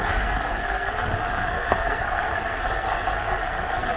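Steady hiss of a pot of water at a rolling boil on the stovetop, with a faint click or two.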